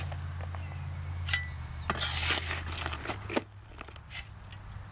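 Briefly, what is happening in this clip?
A steel shovel scraping and digging through loose dirt in a plastic tub, in several separate gritty strokes as the soil is turned over.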